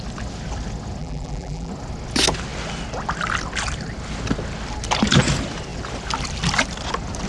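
A few separate knocks and bumps in a small boat on the water, over a steady low rumble.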